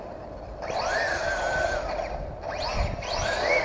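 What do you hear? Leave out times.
1/5-scale MCD X5 electric rally RC car with a Lehner 3080/6 brushless motor driving on asphalt: the motor's whine rises and falls in pitch several times as it accelerates and slows, with short tyre scrapes in between.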